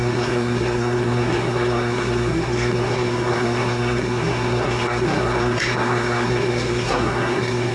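Steady hum with scattered light ticks and clicks, the sharpest about six seconds in.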